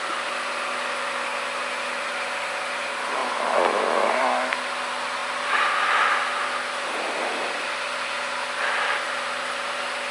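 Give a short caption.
Steady drone of a Cessna Skyhawk's piston engine and propeller in flight, heard from inside the cockpit, with a few faint brief sounds rising over it.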